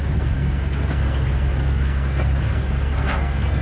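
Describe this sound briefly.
Heavy diesel engine running steadily.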